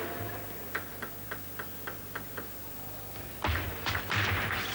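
Table tennis ball bounced repeatedly before a serve: a quick run of light, even ticks, about six a second. Then, near the end, the serve and a short rally: sharper irregular clicks of the ball off bats and table.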